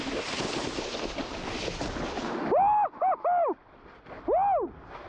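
Strong wind buffeting a GoPro microphone while kiteboarding at speed. About halfway through, the wind noise drops and four short, loud tones follow, each rising and then falling in pitch.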